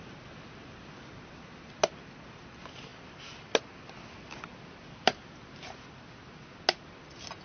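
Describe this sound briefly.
A knife chopping into a pumpkin's rind.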